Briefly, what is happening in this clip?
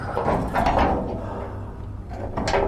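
Three short scraping, sliding sounds, like objects being pushed or dragged while handled.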